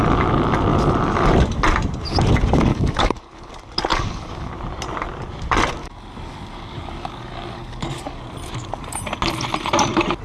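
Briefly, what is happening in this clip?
BMX bike rolling over paving stones, the tyres rumbling and the bike rattling.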